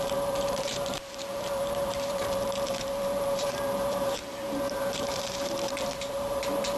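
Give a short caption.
Domestic rabbit gnawing and chewing a woven grass hut: irregular dry crunching and crackling clicks as the grass strands are bitten, over a steady hum.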